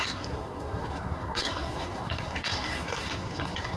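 Hockey sticks clacking and slapping during boot hockey play on an icy court: a string of sharp knocks, the loudest about two and a half seconds in, with a few fainter clicks and scrapes between them.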